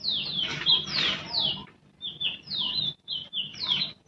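A small bird chirping repeatedly: a quick series of short, high notes, most sliding down in pitch and a few held level.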